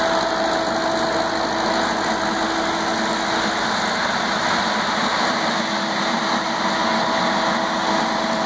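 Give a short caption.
Tractor engine running and driving the Tornado 400 air-blast sprayer's 670 mm fan while it sprays: a loud, steady rush of air with a constant hum under it.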